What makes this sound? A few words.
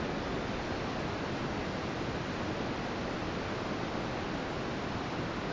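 ocean waves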